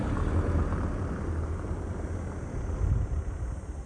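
Wind buffeting a handheld microphone, a low uneven rumble over general outdoor street noise, with a stronger gust about three seconds in.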